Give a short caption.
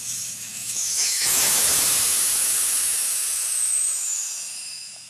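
Air hissing out of a Chinese scooter's tire through the valve stem, its Schrader core removed, as the tire deflates.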